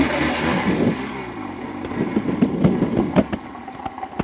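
Honda ST1300 Pan European motorcycle moving off slowly with its V4 engine running low. From about halfway in there is a scatter of short, light knocks and ticks.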